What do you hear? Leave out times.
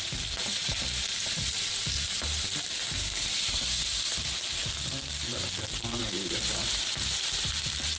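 Raw ground-beef burger patties sizzling in hot oil in a nonstick frying pan, a steady hiss with frequent small pops and crackles.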